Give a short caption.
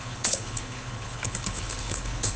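Computer keyboard typing: scattered keystrokes in short irregular runs, over a steady electrical hum with a faint constant whine.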